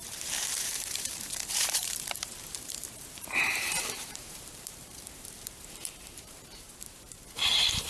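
Venison tenderloin steaks sizzling faintly on a wire grill basket over a small wood fire, with scattered crackles from the burning wood. A louder rustle comes near the end.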